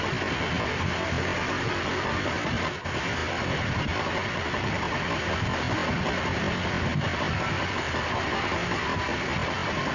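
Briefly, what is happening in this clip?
Steady rushing background noise with no distinct events.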